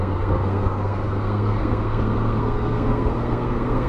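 Large touring motorcycle cruising at highway speed: a steady engine hum under constant wind and road noise.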